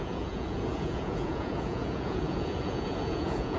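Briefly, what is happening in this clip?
New York City Subway R142A train pulling out of the station alongside the platform: a continuous rumble of steel wheels on rail with clacking over the rail joints.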